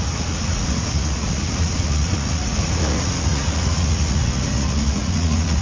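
Steady rushing of a waterfall pouring down the rock wall right beside the raft, over a constant low rumble.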